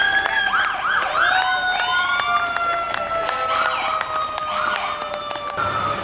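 Several emergency-vehicle sirens sounding at once: one long held tone drifting slowly down in pitch, with repeated rising-and-falling wailing sweeps over it and scattered sharp clicks.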